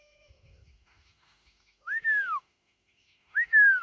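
A person whistling two loud whistles about a second and a half apart, each a quick rise and then a long fall in pitch, the kind of whistle used to call dogs.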